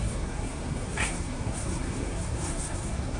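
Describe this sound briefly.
Pen nib scratching on paper in short, scattered strokes as ink line work is drawn, over a faint steady low hum.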